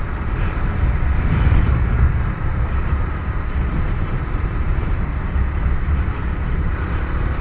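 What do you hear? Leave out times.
Suzuki sport motorcycle riding along at road speed: the engine runs steadily under a heavy, constant rumble of wind on the microphone, with a few brief louder knocks or gusts.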